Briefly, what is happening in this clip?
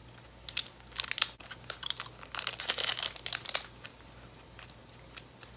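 Plastic fruit-snack pouch crinkling in four short bursts as it is handled, with faint chewing of gummy fruit snacks in between.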